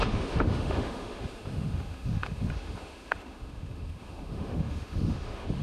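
Mountain bike rolling down a dirt forest trail: low tyre rumble and wind on the microphone, heavier at the start and again near the end, with a few sharp clicks and rattles from the bike.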